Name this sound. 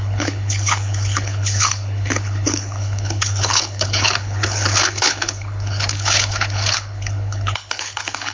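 ice chewing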